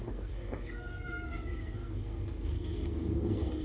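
A single drawn-out, high-pitched call, lasting about a second and a half and falling slightly in pitch, starting a little under a second in. It is faint, over a low steady hum.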